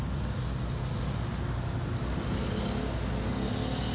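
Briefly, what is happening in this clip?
ATV engine running steadily as a four-wheeler churns through a deep mud hole.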